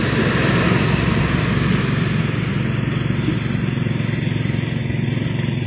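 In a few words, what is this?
engine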